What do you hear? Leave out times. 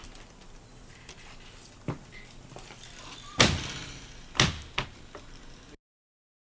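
A few sharp thumps or knocks over light outdoor ambience.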